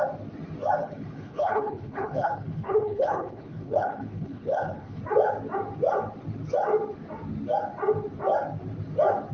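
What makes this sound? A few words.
dog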